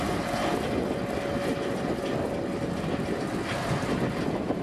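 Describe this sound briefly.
Estrella Blanca tractor-towed compost windrow turner running along a compost row.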